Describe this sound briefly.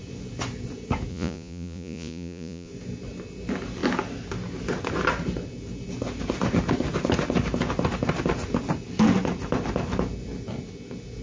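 Plastic wipe containers being handled on a countertop: scattered sharp clicks and knocks as lids are closed and tubs are moved and set down.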